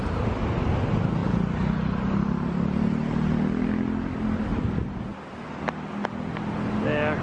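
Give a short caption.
Road traffic: a motor vehicle passes close by.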